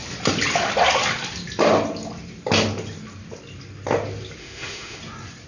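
Sewage water splashing and sloshing as a worker moves and handles debris at the bottom of a manhole, with a few sudden splashes, the loudest about one and a half seconds in.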